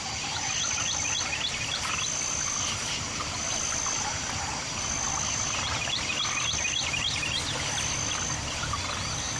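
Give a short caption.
Pond ambience of frogs calling.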